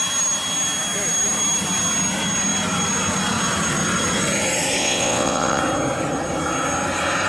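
Small turbine engine of a large-scale radio-controlled model jet running at low power as the model taxis, a steady high whine over a rushing hiss.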